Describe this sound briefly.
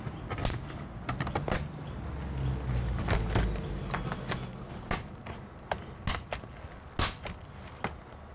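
Snap-fit clips of a Dell Inspiron laptop's plastic bottom cover popping loose one after another as the cover is pried off: a series of sharp clicks.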